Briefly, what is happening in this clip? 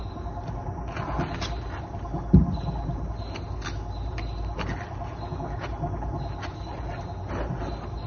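Hand work on foam padding for concrete pool stairs: intermittent rubbing and scraping.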